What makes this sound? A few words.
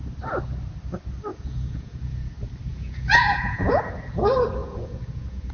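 puppy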